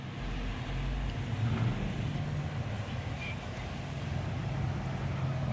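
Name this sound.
car engine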